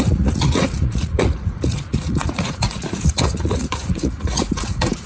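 Wire whisk stirring raw beef strips in a plastic tub: irregular clicks and taps of the wires against the plastic over a wet, squishing mix.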